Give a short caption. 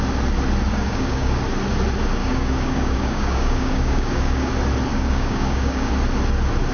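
Steady drone of the passenger ship m/v Calucin's engines under way, mixed with the rush of its churning wake. A low, uneven rumble of wind buffets the microphone on the open deck.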